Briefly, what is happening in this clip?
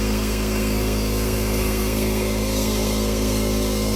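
Dryer vent cleaning equipment running with a steady motor hum and whirr, as the line fed into the wall vent works lint loose and out of the duct.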